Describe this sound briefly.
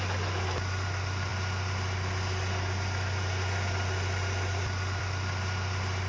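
Heavy diesel engine of earthmoving machinery running steadily at constant speed: an even, low drone with no revving or pauses.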